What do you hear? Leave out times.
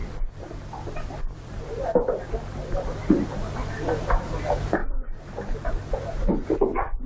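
Indistinct chatter of many voices talking over one another, with no single voice standing out, over a steady low electrical hum on an old film soundtrack.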